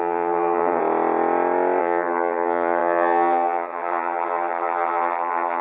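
1929 Scott Power Plus motorcycle's two-stroke twin engine accelerating away, its pitch climbing steadily for about four seconds. Then the pitch drops suddenly and the engine runs on lower and rougher.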